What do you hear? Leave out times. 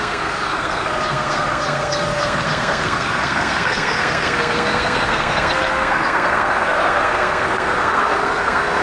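Pipistrel Velis Electro's 77-horsepower electric motor and propeller whining steadily as the plane taxis, the pitch wavering slightly and the sound growing gradually louder as it comes closer.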